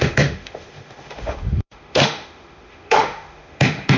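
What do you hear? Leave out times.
Plastic and silicone fidget toys handled and set down on a paper sheet over a wooden floor: an irregular string of sharp taps and clacks, some in quick clusters, with a couple of duller low thuds.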